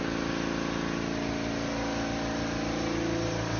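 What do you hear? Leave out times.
California air compressor running with a steady hum whose pitch shifts a few times, powering a dental handpiece.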